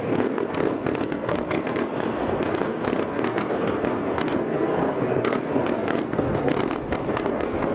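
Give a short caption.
Many distant New Year fireworks going off across a city at once: countless overlapping bangs, pops and crackles merge into one continuous din, with sharp individual cracks standing out all through it.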